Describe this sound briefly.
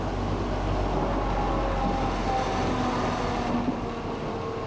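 Tram running, heard from inside the car: a steady rumble of wheels on rails with an electric motor whine.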